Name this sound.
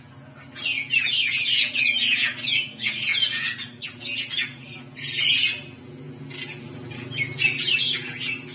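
bird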